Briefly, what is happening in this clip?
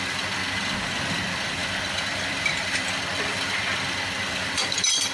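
Steel tooling clinking against the metal table and spindle of a wood shaper as its cutter and collars are fitted: a handful of sharp metallic clinks.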